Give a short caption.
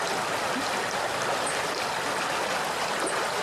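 Shallow stream flowing over stones, a steady babbling rush of water, with faint short high ticks scattered through it.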